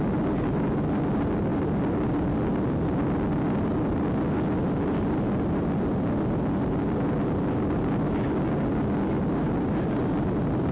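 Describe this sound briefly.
Steady cabin noise inside a Boeing 737-700 climbing after takeoff: the CFM56 turbofan engines and the rushing airflow, as heard from a window seat.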